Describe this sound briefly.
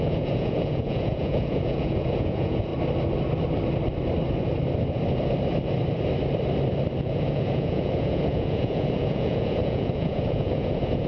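A Mighty Truck race truck's engine running hard at racing speed, picked up by the truck's own onboard camera. A loud, steady drone with a heavy low rumble, its pitch shifting slightly through the laps.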